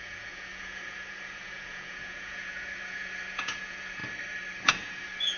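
Daiwa 423S2-EC inverter refrigeration unit running with a steady hum and a constant high whine, showing it is working. Near the end come a few sharp clicks, one loud, and a brief high chirp.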